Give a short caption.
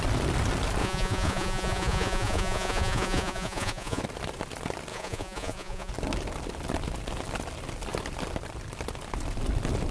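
Heavy rain pattering on a nylon tent and tarp, a dense steady hiss.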